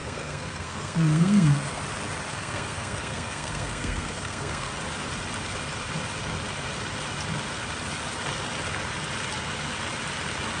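Oxtail frying in a pan with softened tomatoes, a steady sizzle.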